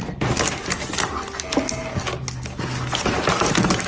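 Paper gift bag and chocolate bar wrappers rustling and crinkling as they are handled, with irregular light clicks and taps.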